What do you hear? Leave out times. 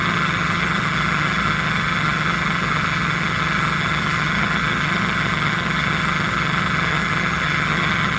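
Cub Cadet XT1 lawn tractor engine running steadily under load while its front blade pushes heavy snow.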